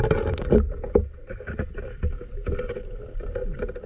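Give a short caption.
Muffled underwater sound picked up by an action camera in its waterproof housing as a snorkeler dives to the reef: a low rushing of water with gurgling, a steady hum, and scattered clicks and knocks.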